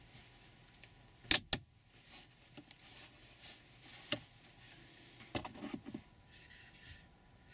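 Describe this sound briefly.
Hard plastic interior trim of a Toyota RAV4's center console and shifter being handled and fitted back together: irregular sharp clicks and snaps of clips and panels, with light rattling and rustling of the trim and shift boot between them.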